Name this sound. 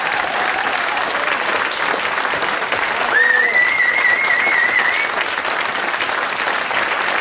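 audience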